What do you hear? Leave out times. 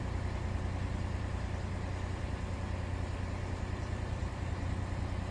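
An engine running steadily at idle, a low, even hum with no change in speed.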